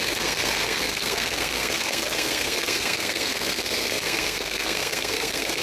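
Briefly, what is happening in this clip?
Steady rain falling on wet pavement and road.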